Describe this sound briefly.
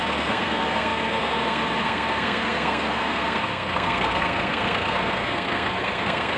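Truck engine running steadily, heard close up from beside the truck's underside.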